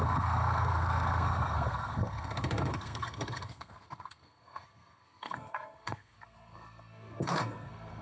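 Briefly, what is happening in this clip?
Small Cessna's piston engine running steadily at idle.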